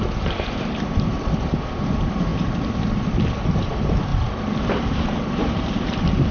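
Wind buffeting the microphone over the steady wash of the sea against the pier, a continuous low rumble with no clear events.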